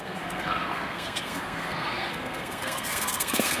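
Steady rushing noise of a person sliding fast down a steel slide, body and clothes rubbing along the metal chute, with faint voices in the background.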